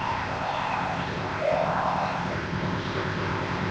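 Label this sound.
protest crowd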